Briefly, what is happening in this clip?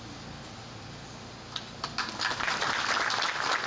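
Audience applauding.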